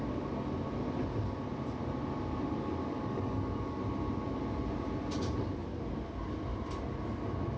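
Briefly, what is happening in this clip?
Diesel railcar running steadily on a single-track country line, heard from inside the cab: a continuous engine and wheel drone with a faint steady whine.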